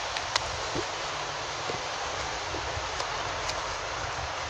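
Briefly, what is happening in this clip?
Steady street noise of wind and road traffic beside a road.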